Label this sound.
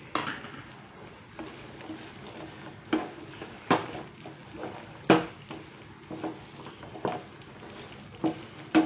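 spatula stirring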